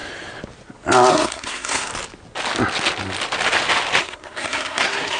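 Thin plastic packaging crinkling and rustling as a folded jersey in a clear poly bag is picked up and handled, with a short sound from a man's voice about half a second in.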